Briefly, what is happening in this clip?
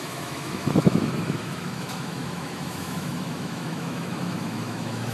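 Inside a car: the engine and road rumble carry an uneven low noise that swells and eases.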